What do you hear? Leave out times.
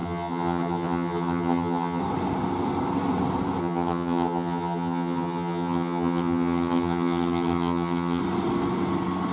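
Kubota L4508VN tractor's diesel engine running steadily under load while it tills a flooded rice paddy with a rotary tiller.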